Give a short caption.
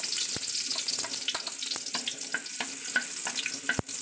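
Chopped garlic sizzling in hot coconut oil in a pan, a steady frying hiss, with a wooden spatula stirring it and clicking against the pan many times.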